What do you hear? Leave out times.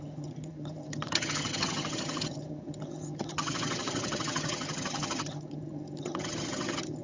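Resin die being wet-sanded on waterproof sandpaper to grind down the rough corner left by the sprue.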